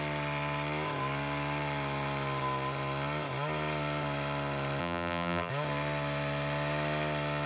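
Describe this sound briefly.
Small two-stroke chainsaw running at high revs while cutting through a log, its engine tone steady.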